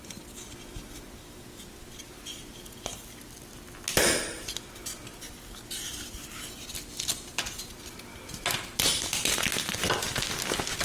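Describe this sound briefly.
Brittle pink-dyed chalk blocks snapped and crushed by hand.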